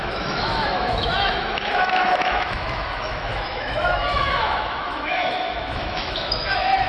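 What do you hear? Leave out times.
Basketball game sounds echoing in a gym: a basketball bouncing on the hardwood floor, sneakers squeaking in short high chirps, and players' and spectators' voices calling out.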